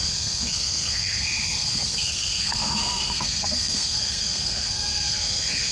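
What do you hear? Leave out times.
Outdoor ambience dominated by a steady high-pitched insect drone, with faint scattered chirps and a few small clicks.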